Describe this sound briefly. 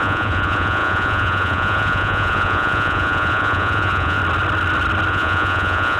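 Land Rover engine running steadily, loud and close to the microphone, with an even drone that barely changes throughout.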